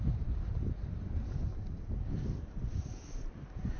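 Wind buffeting the microphone of a GoPro action camera, a loud, gusting low rumble.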